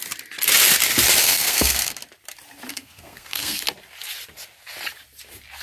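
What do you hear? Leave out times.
Clear plastic bag crinkling and rustling loudly as a polystyrene-foam packed box is pulled out of it.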